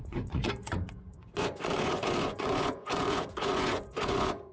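Cordless impact wrench working a rear toe-arm bolt on a car's suspension: a rattle of sharp clicks, then about five short bursts of rapid hammering with brief pauses between them, as the bolt is broken loose.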